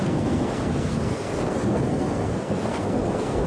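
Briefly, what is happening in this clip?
Steady wind buffeting the microphone over the rush of water along the hull of a sailboat running downwind under spinnaker.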